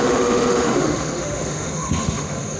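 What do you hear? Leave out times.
Two-head CNC sewing machine stitching leather.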